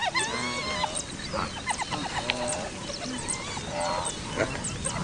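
Several animals calling: short pitched calls, some in quick pulsed runs, with brief high chirps scattered over them.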